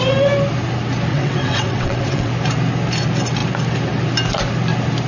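Light clicks and clinks of utensils against a pan and dish as pan-fried dumplings are served, a handful of scattered taps with the sharpest a little past the middle. A woman's singing trails off at the very start.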